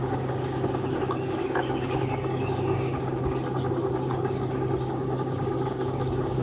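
Koi pond pump and filtration system running: a steady low hum, with a couple of faint ticks about one and a half seconds in.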